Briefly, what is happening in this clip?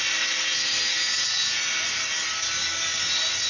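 Handheld electric angle grinder with a cut-off disc cutting through a steel bar.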